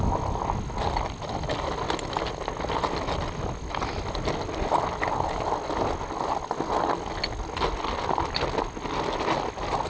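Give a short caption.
Fat bike tyres rolling over loose rocks and gravel, with a steady crunching clatter and irregular knocks and rattles from the bike.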